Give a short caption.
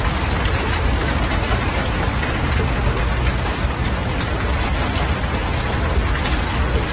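Summer rain falling steadily on the broad leaves of monstera plants, an even hiss of drops with no let-up.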